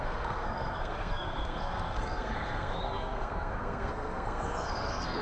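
Birds chirping over a steady rushing background noise, with short high calls scattered throughout and a run of falling whistles near the end.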